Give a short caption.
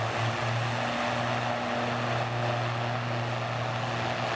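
An ATR 72-600 turboprop airliner's two propeller engines run with a steady drone and hiss as it rolls along the runway.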